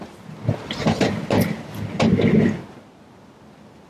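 Handling noise as a large crochet blanket is lifted and held up: a few soft knocks and rustles over the first three seconds.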